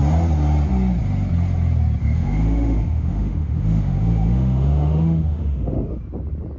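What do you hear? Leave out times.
Mitsubishi Lancer Evolution's turbocharged four-cylinder engine revving as the car pulls away, its pitch rising and falling several times.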